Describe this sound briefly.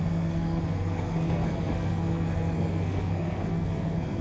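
Diesel engine of heavy earthmoving machinery running steadily at constant speed, with a low, even pitch.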